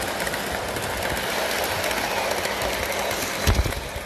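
Model train coaches running past on outdoor garden-railway track: a steady rumble of wheels on rail with rapid small clicks over the rail joints. There is a low thump near the end, then the sound falls away as the train passes.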